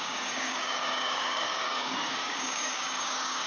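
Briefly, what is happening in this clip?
Heat gun blowing steadily, a fan-driven rush of air with a faint low hum, softening the butyl sealant of a headlight so the lens can be pried off.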